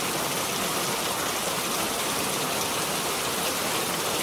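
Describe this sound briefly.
Steady rain falling, an even hiss of many drops.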